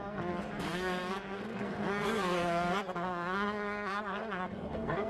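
Motocross dirt bike engine running hard, its pitch rising and falling with the throttle.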